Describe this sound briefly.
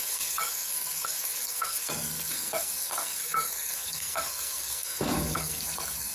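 Chopped onions, garlic, hot pepper and leeks frying in oil in an aluminium pot.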